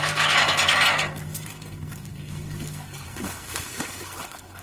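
Water splashing loudly for about a second as a person wades into a muddy canal, then quieter sloshing and trickling. A low steady hum runs underneath until about halfway.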